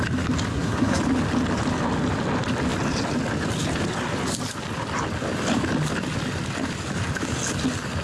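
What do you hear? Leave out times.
Commencal Meta TR mountain bike riding a dirt trail: steady wind rush on the camera and knobby tyres rolling over dirt, with occasional knocks and rattles from bumps.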